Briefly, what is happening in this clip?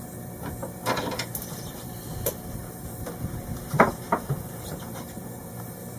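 Scattered clicks, taps and rustles of hands handling a wiring harness and its fittings at a boat's ground bus.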